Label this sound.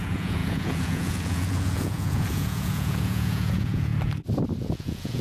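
wind noise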